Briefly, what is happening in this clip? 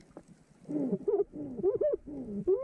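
A series of pitched calls heard underwater, each swooping up and down in pitch.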